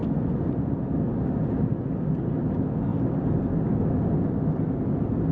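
Steady cabin noise inside an Airbus A320-214 airliner in flight: an even, low rush of airflow and engine noise that does not change.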